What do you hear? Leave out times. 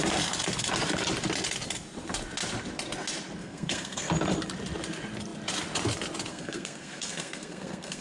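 Pot of water at a boil bubbling while live red rock crabs are lowered in, their shells and legs clicking and knocking against the metal pot many times.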